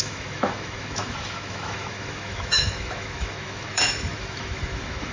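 Mouth sounds of eating by hand: a few sharp, irregular smacks and clicks of lips and teeth while picking and sucking meat off fried fish bones.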